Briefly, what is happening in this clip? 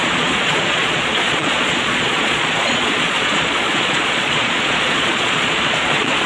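Rain falling steadily, an even hiss of rain with no let-up.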